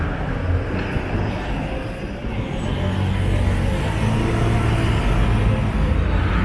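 City street traffic: cars and buses passing in a steady low rumble.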